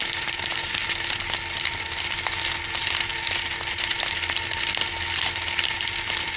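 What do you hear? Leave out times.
3D-printed plastic 20:1 speed reducer running.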